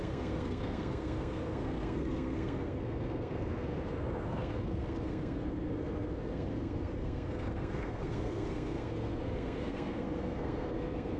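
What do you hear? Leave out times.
Small motorcycle engine running on the move, heard from the rider's seat with heavy wind noise on the microphone; the bike slows down over the stretch.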